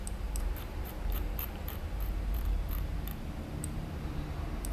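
Computer mouse clicking: a run of small, sharp, irregular clicks, about three a second, thinning out after about three seconds, over a low steady hum.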